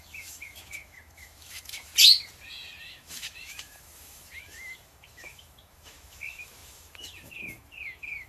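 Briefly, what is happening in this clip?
Birds chirping: quick runs of short, high chirps, with a handful of louder, sharper calls scattered through.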